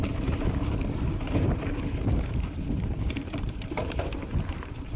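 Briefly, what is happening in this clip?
Mountain bike riding over dirt singletrack: wind noise on the microphone and tyres rolling on the ground, with frequent clicks and rattles from the bike over bumps.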